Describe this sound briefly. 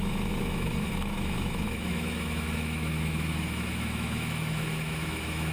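Cessna 172's engine and propeller on a takeoff, heard from a camera on the wing.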